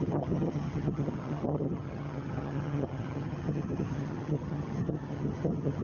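Wind buffeting the microphone: a loud, low rumble that gusts up and down irregularly.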